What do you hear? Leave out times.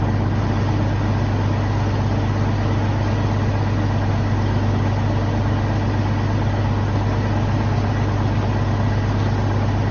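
Zlín 42 light aircraft's piston engine running steadily, an unchanging drone.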